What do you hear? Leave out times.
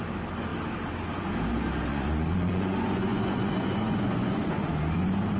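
Heavy-equipment diesel engines running.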